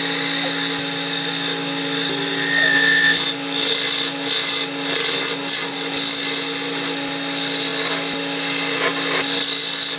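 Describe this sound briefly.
Wood lathe running with a steady hum while a turning chisel cuts the spinning wooden goblet blank, giving a rough scraping hiss that comes and goes as the tool bites.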